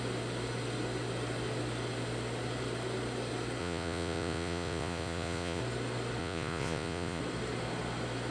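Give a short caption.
Juki high-speed lockstitch industrial sewing machine running with a steady low hum.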